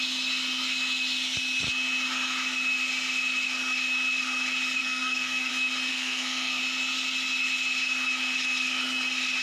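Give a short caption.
Handheld electric blower running steadily with a high whine, drying a freshly washed-out screen-printing screen.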